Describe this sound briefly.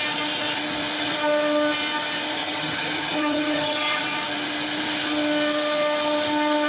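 CNC router spindle running at a steady pitch while its bit carves a relief pattern into a wooden board, with the hiss of the bit cutting wood.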